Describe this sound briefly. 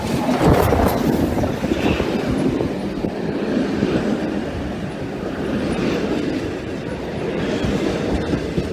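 Steam locomotive R761 and its red passenger carriages passing close by: a loud, steady rumble of wheels on rail with clickety-clack and occasional sharp clacks.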